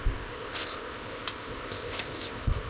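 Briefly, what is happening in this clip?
Trading cards being handled, with light rustles and scattered soft clicks over a steady low hum.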